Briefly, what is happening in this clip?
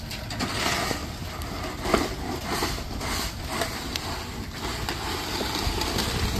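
Snow shovel being pushed across wet concrete, scraping up slush in a series of strokes, over a steady low rumble of outdoor noise.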